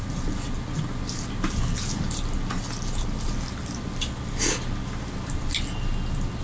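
Two people eating rice and fish curry by hand: chewing and lip smacks, with scattered short clicks, over a faint steady hum.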